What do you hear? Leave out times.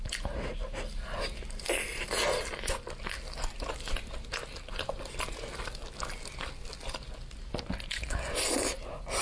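Close-miked eating of a chili-coated whole chicken: wet chewing and biting with mouth clicks, coming in short louder bursts several times, along with the soft sound of gloved hands pulling the meat apart.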